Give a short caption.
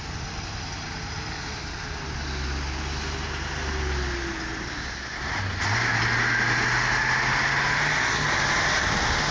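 Engine of a heavy six-wheeled army truck running under load as it drives through deep floodwater.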